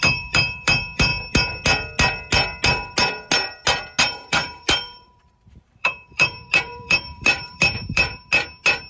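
Claw hammer striking the rusted front wheel hub and bearing assembly of a Chevy Equinox, driving the hub bearing out of the steering knuckle: steady ringing metal blows about three a second. The blows stop briefly a little past halfway, then resume for about three seconds before ending.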